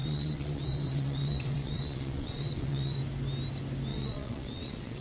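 Nestlings begging in the nest: a run of thin, high calls repeated about twice a second, over a steady low hum.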